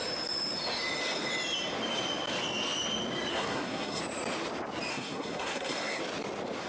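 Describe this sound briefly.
Container freight train arriving and braking.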